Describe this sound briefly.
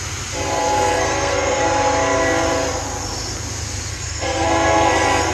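Freight locomotive horn sounding a multi-note chord in repeated blasts.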